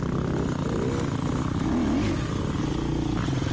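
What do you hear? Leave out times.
Enduro dirt bike engine running loud and continuous, its pitch rising and falling over and over as the throttle is opened and closed.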